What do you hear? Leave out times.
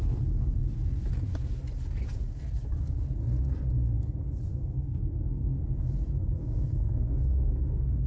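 Steady low rumble of a car driving, the engine and road noise heard from inside.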